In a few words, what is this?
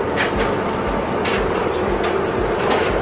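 machine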